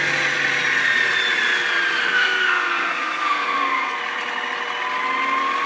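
Bodum Bistro electric stand mixer's 700-watt motor running on speed one with a high whine. The pitch slides down between about one and four seconds in, then holds steady: the mixer starts out fast and slows to its set speed.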